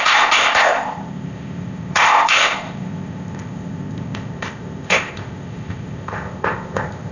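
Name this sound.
impact driver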